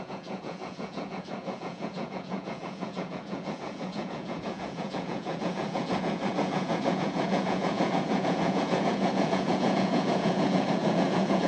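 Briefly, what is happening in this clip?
Heavy German 2-10-0 steam freight locomotive working hard, its loud exhaust beats growing louder as it approaches.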